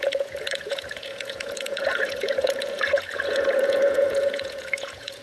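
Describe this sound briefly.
Muffled underwater water sound from a submerged camera over a shallow reef.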